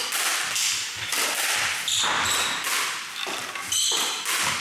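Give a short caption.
Squash rally: the rubber ball cracking off rackets and thudding against the court walls again and again at an irregular pace, with short high squeaks of shoes on the wooden floor.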